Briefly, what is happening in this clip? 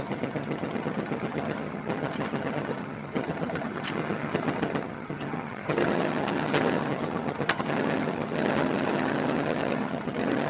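Deck-mounted machine gun firing long, rapid bursts with short breaks between them, a few single cracks standing out louder than the rest.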